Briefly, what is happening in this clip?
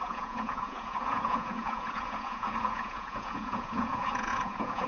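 Steady wind and water noise on a camera aboard a sailing dinghy under way.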